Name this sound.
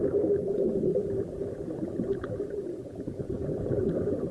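scuba bubbles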